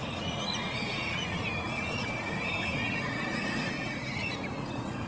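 A flock of black-eared kites calling over one another: many high, quavering whistles and whinnying trills overlapping, over a steady background rush.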